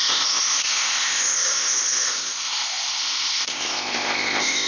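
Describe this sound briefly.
Miter saw making a series of cuts through wooden boards, its motor whine rising as the blade spins up and falling as it coasts down after each cut.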